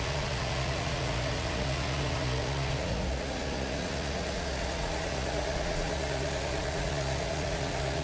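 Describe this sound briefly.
Jeep Wrangler engine idling steadily just after being started, with the idle shifting slightly a couple of times.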